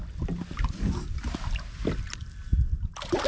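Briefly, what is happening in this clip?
Light splashes and knocks of water against a boat's hull as a redfish is lowered over the side and released, over a low rumble of wind on the microphone.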